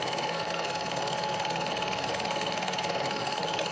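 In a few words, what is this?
machine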